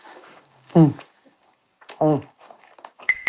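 A woman's appreciative "mmm" hums while eating pizza, two of them about a second apart, each falling in pitch. A brief high beep sounds near the end.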